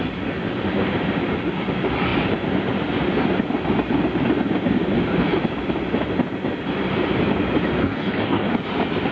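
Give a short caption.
Freight train of tank cars and covered hopper cars rolling past, their steel wheels running steadily on the rails.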